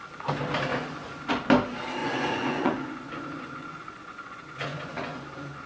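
Metal baking tray of baklava slid along an oven rack, scraping, with two sharp metal knocks about one and a half seconds in, then eased back in with a softer scrape near the end. A faint steady high hum runs underneath.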